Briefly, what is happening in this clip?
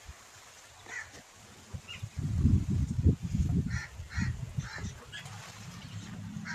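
Peafowl giving short honking calls, repeated in scattered groups.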